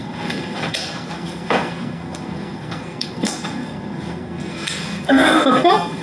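Eating sounds: a few sharp taps and clicks of a fork and fingers on plastic takeout containers. About five seconds in comes a brief vocal sound from the eater, about a second long, its pitch wavering.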